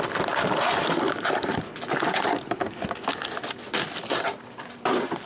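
Cardboard trading-card box being opened and its foil-wrapped card packs lifted out and stacked by hand: irregular crinkling of foil and scraping and tapping of cardboard.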